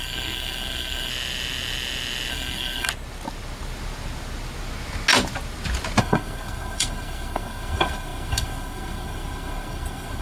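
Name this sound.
camera zoom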